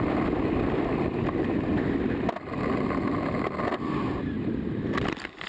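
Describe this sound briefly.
Steady wind rush and motor-and-propeller noise recorded from a model plane's onboard camera in low, fast flight.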